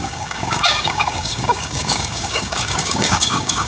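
English bulldogs panting and shuffling about, with one short sharp sound about a second in and faint clicks near the end.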